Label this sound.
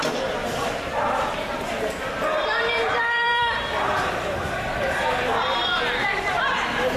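teeter board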